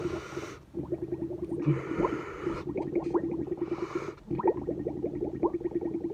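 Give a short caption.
Milk bubbling and gurgling as air is blown through a drinking straw into a glass, a steady stream of rapid little pops broken by a few brief gaps. Several times, a short hissing breath is drawn in through the nose.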